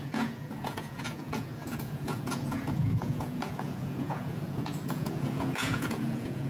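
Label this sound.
plastic toy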